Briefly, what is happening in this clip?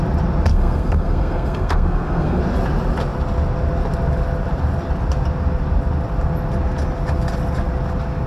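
Busy street ambience.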